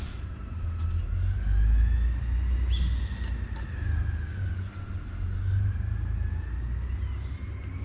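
A low rumble that swells and fades throughout, with a faint whine slowly wavering up and down above it and a short bird chirp about three seconds in.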